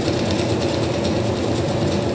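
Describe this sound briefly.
Treadmill running steadily, its motor humming and the belt rumbling under a toy RC tractor driving against it. Brief high beeps sound now and then.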